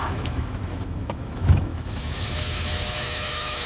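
A large Tesla coil starts firing about two seconds in: a loud, steady hiss of high-voltage arcs spraying from its top. Before that there are only a few faint clicks and a low thump.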